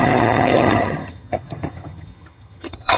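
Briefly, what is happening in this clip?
Metal-spinning lathe running while a brass blank is spun over a form.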